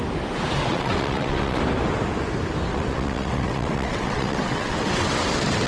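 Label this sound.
ocean waves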